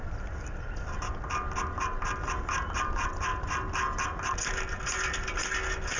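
Steel scraping along a ferrocerium rod in quick, even strokes, about three or four a second, throwing sparks onto fatwood shavings. The strokes start about a second in and grow louder near the end.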